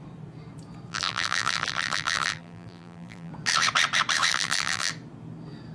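Cockatiel giving two bursts of rapid, rasping clicks, about eight a second, each lasting a second and a half; the first starts about half a second in, the second near the middle.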